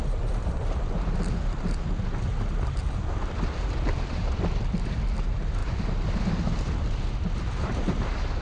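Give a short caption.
Toyota FJ Cruiser driving through deep sand: a steady, loud low rumble of engine and tyres, with wind buffeting the microphone and scattered clicks and knocks throughout.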